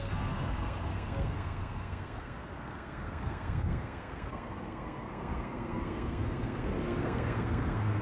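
Outdoor ambience: a low rumble that swells and fades, a few high chirps at the start, and a single thump about three and a half seconds in.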